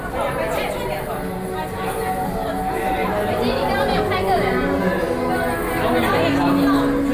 Ln., Kangding Rd., Wanhua Dist., Taipei City - SoundWalk